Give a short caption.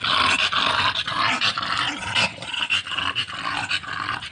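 American Bully dog panting hard with its mouth open, a fast run of heavy breaths close to the microphone.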